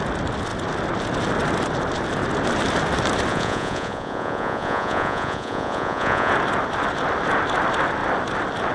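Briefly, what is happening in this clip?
Wind buffeting the microphone of a kite-borne camera.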